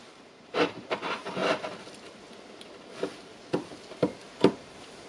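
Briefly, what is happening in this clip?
Irregular short scrapes, clicks and taps as a soldering iron tip and fingers work at the solder joints of a Milwaukee M12 battery's BMS circuit board, metal rubbing on metal and plastic.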